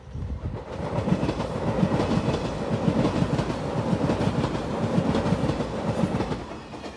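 JR Shikoku 8000 series "Shiokaze" Anpanman electric limited express passing close at speed, its wheels clattering over the rail joints. The clatter builds quickly, stays loud for several seconds, then fades as the train goes by.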